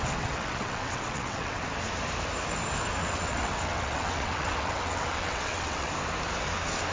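Steady road traffic noise from cars passing on a multi-lane road, with wind rumbling on the phone's microphone.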